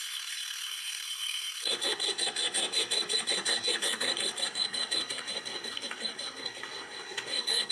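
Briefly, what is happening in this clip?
Knee mill with a boring head boring a cement mixer yoke journal.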